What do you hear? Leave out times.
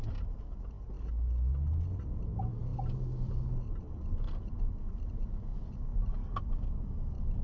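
Car engine and road noise heard from inside the cabin.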